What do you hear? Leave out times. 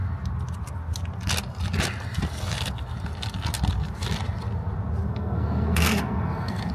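A small clear plastic packet being crinkled and torn open by hand, with light clicks as the small brass LPG gas jets come out onto the glass hob top.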